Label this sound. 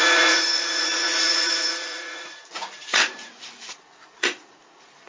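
table saw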